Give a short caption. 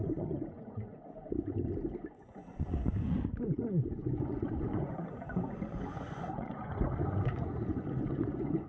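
Scuba diver breathing through a regulator underwater: a hiss at each inhale.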